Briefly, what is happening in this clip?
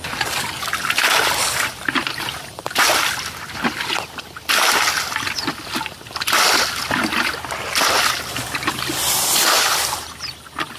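Muddy water being bailed out of a shallow ditch with a bucket.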